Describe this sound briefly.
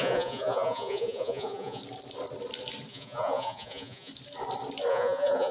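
Water running steadily, with indistinct voices and kennel noise in the background.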